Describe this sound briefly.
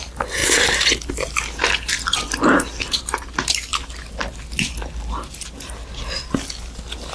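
Close-miked chewing and biting of tender, pressure-cooked muscovy duck meat eaten by hand from a spicy stew, with wet mouth smacks and sharp clicks.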